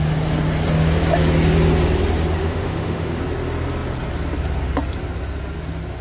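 A motor vehicle passing on the street: a low engine hum that swells about one and a half seconds in and then fades away. Two light knocks, a spoon against a metal bowl, come through over it.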